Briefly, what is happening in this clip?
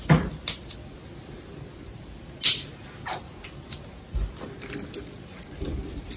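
Stainless steel link watch bracelet being fitted to a smartwatch's lugs by hand.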